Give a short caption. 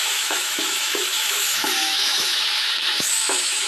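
Ground shallot, ginger and garlic paste sizzling in hot oil and ghee in a metal pot, with a steady frying hiss.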